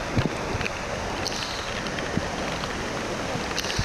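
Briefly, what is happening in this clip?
Steady hiss of rain, with scattered drops tapping on the camera.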